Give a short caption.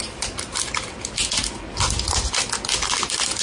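Foil wrapper of a Bowman baseball card pack crinkling and tearing as it is opened by hand.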